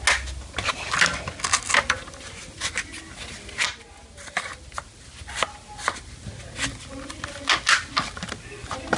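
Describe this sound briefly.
Corrugated cardboard VR viewer being handled close to the microphone: irregular sharp taps, clicks and scrapes of the cardboard, some single, some in quick clusters.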